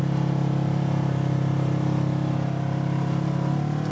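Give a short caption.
Polaris RZR Trail Premium side-by-side's twin-cylinder engine running steadily while driving along a dirt trail, heard from the cab.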